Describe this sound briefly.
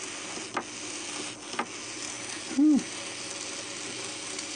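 Small geared DC motors in yellow plastic gearboxes running slowly on about 3.5 V, giving a steady whirr of gear noise.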